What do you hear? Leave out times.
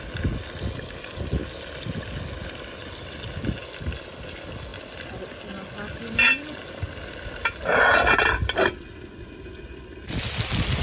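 Chicken pieces frying and sizzling in a large metal pot, with a metal spoon stirring and scraping against the pot and a few bursts of metal clatter.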